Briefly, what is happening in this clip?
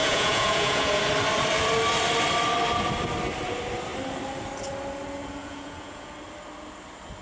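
ScotRail class 385 electric multiple unit passing, with the roar of wheels on rail and a whine from its traction motors that climbs slowly in pitch.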